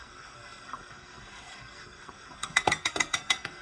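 Measuring spoons clinking: a quick run of about ten sharp, lightly ringing clicks, starting a little past halfway, while baking soda is measured out with them.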